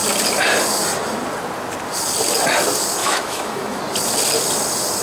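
Rubber hand-priming bulb on a diesel fuel line squeezed and released twice, about two seconds apart, pumping fuel through to bleed air from the fuel system after a fuel filter change.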